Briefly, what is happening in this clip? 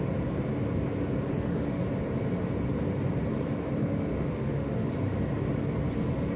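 New York City L train subway car heard from inside by the door: a steady, loud rumble and hum of the train.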